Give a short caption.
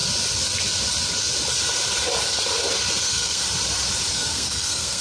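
Biryani masala of spices, chilli and tomato sizzling in an aluminium pot over a wood fire: a steady hiss that slowly fades.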